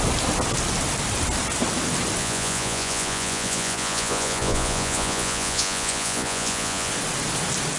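Steady rain with a low rumble of thunder, loudest just after the start, fading out at the end.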